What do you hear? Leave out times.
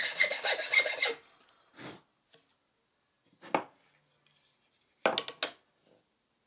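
Thin round file rasping back and forth on the slotted end of a wooden bucksaw handle.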